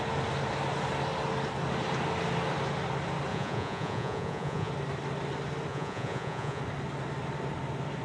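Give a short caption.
Claas tracked combine harvester working close by: its diesel engine and threshing gear make a steady drone.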